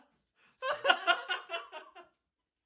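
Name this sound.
laughter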